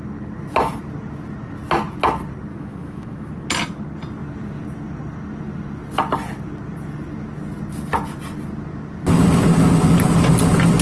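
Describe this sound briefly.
Chef's knife coming down on a wooden cutting board while slicing mushrooms and cherry tomatoes: about seven single sharp knocks, spaced irregularly.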